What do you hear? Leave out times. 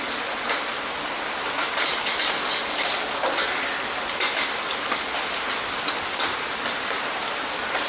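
Steady rain falling in a storm, with many sharp, close drop hits on a hard surface landing at irregular moments.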